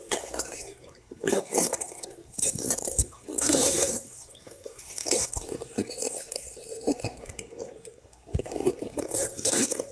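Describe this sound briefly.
Small waves lapping and splashing against shoreline rocks in irregular, uneven bursts.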